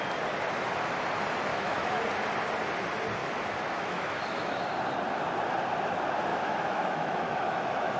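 Steady, even crowd noise under a football broadcast, with no swells or cheers. It is the simulated crowd sound laid over a match played in empty stands.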